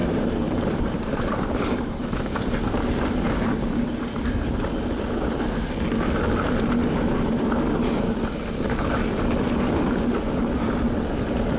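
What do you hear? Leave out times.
Mountain bike descending a rough gravel trail, recorded on the rider's GoPro: tyres rolling and crunching over loose stones, with frequent knocks and rattles as the bike jolts over rocks, and wind rushing over the microphone. A steady buzz runs underneath throughout.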